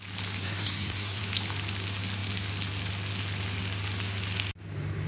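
Lauki and chana dal kebabs deep-frying in hot oil: a steady sizzle with scattered small crackles, cut off suddenly near the end.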